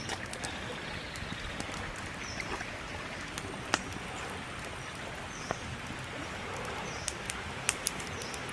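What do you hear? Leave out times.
Steady rush of flowing water, with scattered light clicks and taps from food being handled on a wooden board.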